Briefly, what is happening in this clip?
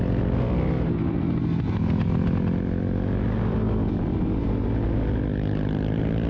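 Suzuki DR-Z400SM supermoto's single-cylinder four-stroke engine heard on board at track pace, its pitch climbing under throttle and dropping back over and over through the corners and gear changes.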